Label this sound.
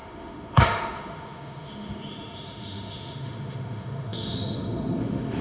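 axe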